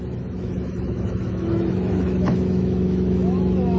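Wake boat's inboard engine running steadily under way, with water rushing along the hull and wake. A single sharp knock about halfway through.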